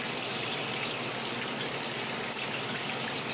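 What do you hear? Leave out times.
Kitchen tap running steadily into a sink, with a few light clicks and knocks scattered through it.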